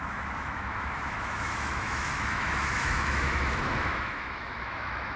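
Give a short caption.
Road traffic.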